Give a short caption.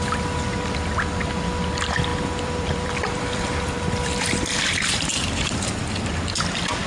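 Small river waves lapping at the bank over a steady low rumble.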